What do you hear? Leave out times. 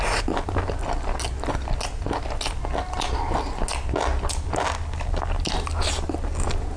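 Close-miked eating: wet chewing and biting as meat is pulled off a curried chicken leg and rice is eaten by hand, with frequent sharp crunches and mouth clicks.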